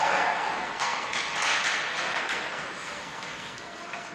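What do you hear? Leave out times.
Ice hockey game in a rink.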